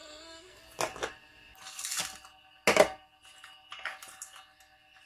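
Plastic food containers and a thin plastic bag handled on a stone countertop: a few sharp clicks and knocks, the loudest about two and a half seconds in, with crinkling of the bag.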